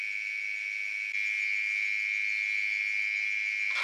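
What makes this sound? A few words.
insect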